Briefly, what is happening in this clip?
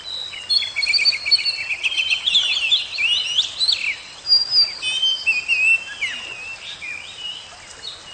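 Songbirds singing in a busy chorus of quick repeated chirps and trills, in bouts with two short lulls, over a faint steady rush of running water.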